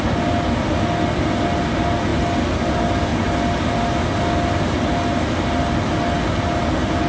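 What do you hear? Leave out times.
Cabin noise inside a Bombardier Challenger 350 business jet in flight: the steady drone of its twin rear-mounted turbofans and the rushing airflow.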